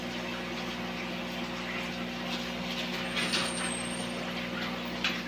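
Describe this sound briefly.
Steady hum of an aquarium's submersible water pump.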